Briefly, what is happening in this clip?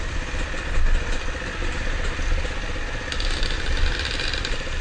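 Dirt bike engine running while riding a trail, its pitch rising and falling with the throttle, under wind noise on the helmet-mounted microphone.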